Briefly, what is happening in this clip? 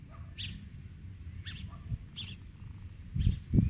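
Birds chirping in the background.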